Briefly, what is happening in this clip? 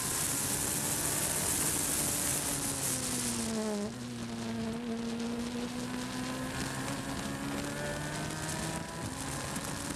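Race car engine running hard.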